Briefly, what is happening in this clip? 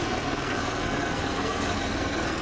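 Airbus (Eurocopter) AS355 twin-turbine helicopter coming in to land: steady rotor beat with a thin turbine whine above it, growing gradually louder as it descends and passes close by.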